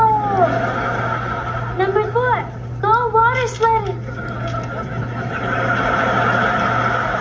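A high-pitched voice from a TV clip played through computer speakers, in short rising-and-falling calls during the first half. It is followed by a steady murmur of noise for the last few seconds.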